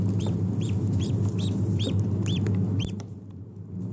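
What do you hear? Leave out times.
A brood of ducklings peeping, many short high cheeps overlapping, over a steady low hum.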